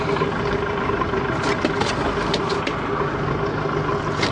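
Outboard boat motor running steadily at idle, with a few sharp light clicks and knocks.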